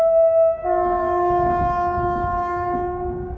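Horn of the approaching SM31 diesel locomotive: a short blast, then after a brief break a longer blast of about three seconds with a deeper note joining it.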